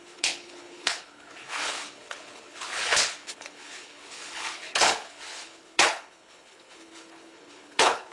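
Plastic housing of a Remington Supersonic hair dryer being pried apart by hand. About five sharp snaps of the plastic letting go, with creaking and scraping of plastic in between.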